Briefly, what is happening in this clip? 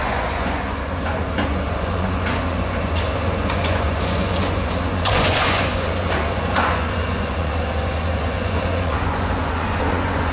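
Hydraulic excavator's diesel engine running steadily at demolition work.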